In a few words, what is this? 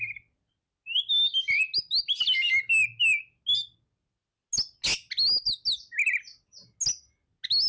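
magpie-robin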